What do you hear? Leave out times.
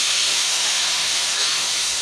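Diced chicken sizzling loudly as it hits hot oil in a stainless steel wok.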